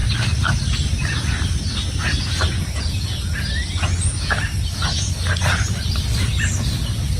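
American robins giving scattered short, sharp calls over a low steady outdoor rumble. They are stirred up, probably because of a cat nearby.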